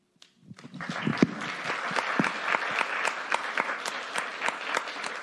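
Audience applauding in a hall. The clapping starts about half a second in, swells quickly and then holds steady.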